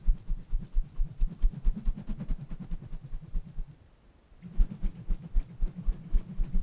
Sound effects > Natural elements and explosions
Subject : Circling a stick in the air over the microphone. After a recording Whoosh session. Date YMD : 2025 04 Location : Indoor Gergueil France. Hardware : Tascam FR-AV2, Rode NT5 Weather : Processing : Trimmed and Normalized in Audacity.